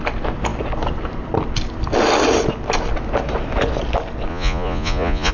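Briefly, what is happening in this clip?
Close-miked chewing of a full mouthful of food.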